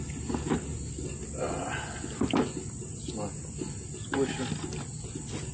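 Wooden slatted cider-press basket being lifted out and swapped, with a few knocks of wood on wood, the loudest about two seconds in. A steady high insect trill, crickets, runs underneath.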